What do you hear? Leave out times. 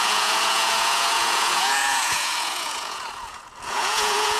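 Ego 16-inch cordless electric chainsaw revved at full speed, a steady high whir of motor and chain.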